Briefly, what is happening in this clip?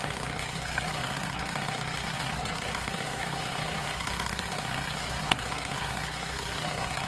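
Ruggedmade 22-ton log splitter's small gasoline engine idling steadily.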